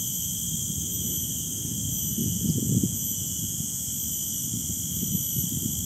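Steady high-pitched insect chorus, several even tones held without a break. A brief low rumble rises under it about three seconds in, with fainter ones near five and six seconds.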